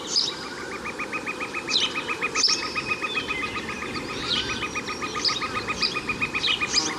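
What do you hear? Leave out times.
Small birds chirping: many short, high calls in quick runs, the loudest sounds, over a steady outdoor background hiss.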